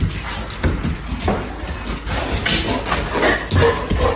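A group of dogs scuffling and jostling on a hard floor, claws clicking and skittering, with a dog whimpering briefly near the end.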